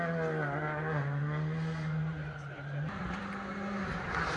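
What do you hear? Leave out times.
Rally car engine running hard at high revs on a tarmac stage.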